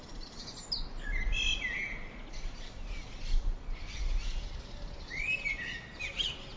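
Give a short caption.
Songbirds chirping and twittering, including a male house sparrow's chirps.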